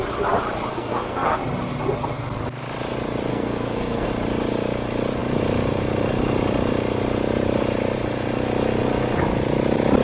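Off-road motorcycle engine running steadily while riding, with wind and road noise. The sound changes abruptly about two and a half seconds in and runs on as a steady engine drone.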